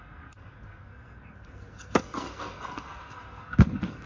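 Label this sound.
tennis racket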